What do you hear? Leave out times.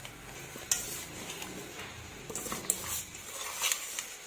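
Light clinks and taps of whole fish and fingers knocking against an aluminium pot while the fish are stuffed with sliced onion and herbs, with soft handling rustles between.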